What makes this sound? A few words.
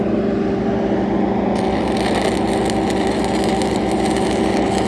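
welding arc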